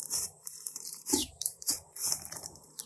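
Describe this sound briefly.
Thick pink slime, mixed with clay and makeup, being pressed and stretched by hand: a run of irregular small crackles and pops as the sticky slime and its trapped air give way.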